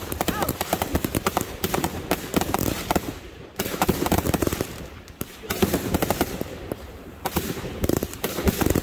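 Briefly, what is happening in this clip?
Fireworks firing in quick succession: shots and aerial bursts with crackling stars, going almost without a break and dipping briefly a few times.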